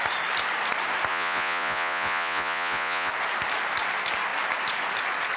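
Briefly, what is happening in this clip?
A large audience applauding steadily, many hands clapping at once.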